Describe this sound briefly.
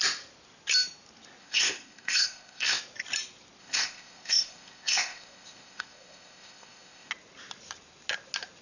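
Zippo windproof lighter lids flipped open and snapped shut over and over: a long series of sharp metallic clicks, some coming in quick pairs.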